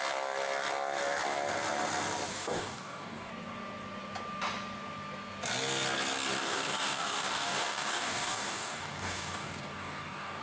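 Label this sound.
power ratchet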